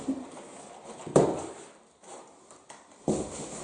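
Cardboard shipping box being handled while boxed sets are lifted out of it: rustling and scraping of cardboard, with one sharp knock about a third of the way in and louder rustling again near the end.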